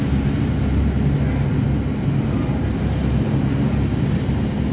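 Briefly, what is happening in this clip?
Container freight train wagons rolling past, a steady rumble of steel wheels on rail.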